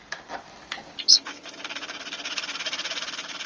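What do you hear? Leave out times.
A few faint clicks.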